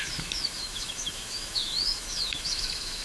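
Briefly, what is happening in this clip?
Birds calling: repeated whistled notes that sweep up and down, several of them running into fast trills.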